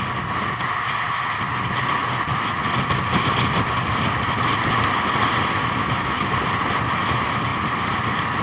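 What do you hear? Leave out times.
Vintage motorcycle engine running steadily at road speed, heard from on board, with wind noise over the microphone.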